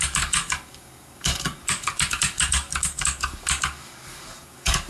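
Typing on a computer keyboard: a short run of keystrokes, a pause of about a second, then a longer run of quick keystrokes, and one louder single key click near the end.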